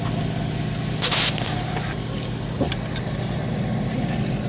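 Screwdriver and metal lock hardware on a camper door giving a few sharp clicks and scrapes, a quick cluster about a second in and one more near three seconds, over a steady low engine-like hum.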